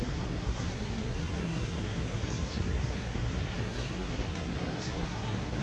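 Steady low rumble of wind on the microphone mixed with road traffic going by on a city street.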